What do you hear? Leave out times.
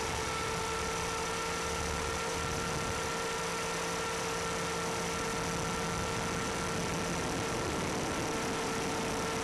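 Motor of a radio-controlled model aircraft running steadily in flight, heard through its onboard camera's microphone: a loud, unchanging whine over a constant rush of noise.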